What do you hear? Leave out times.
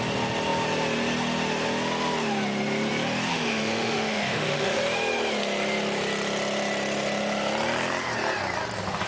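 ATV (quad bike) engine running steadily.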